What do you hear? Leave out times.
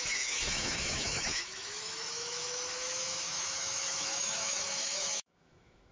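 Angle grinder cutting through the steel shell of a refrigeration filter drier, in about four spells of cutting with a rising whine at each break.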